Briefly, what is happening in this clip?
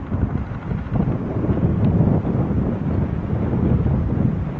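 Wind buffeting the camcorder microphone.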